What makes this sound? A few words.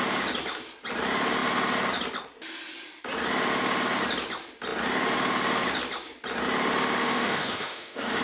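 paint sprayer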